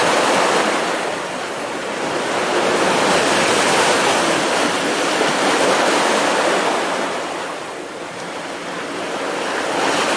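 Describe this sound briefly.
Sea waves washing in against a breakwater of concrete tetrapods: a hushing wash that swells and ebbs in about four slow surges.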